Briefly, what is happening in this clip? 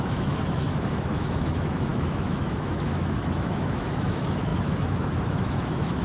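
Steady low rumbling noise.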